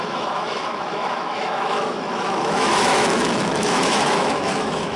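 Aircraft engine noise from a plane flying high overhead. It grows louder and hissier about three seconds in, then eases slightly near the end.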